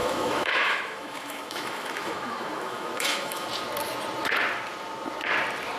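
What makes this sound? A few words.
knocks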